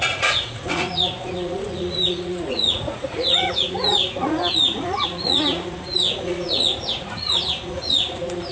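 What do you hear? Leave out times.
Chickens clucking.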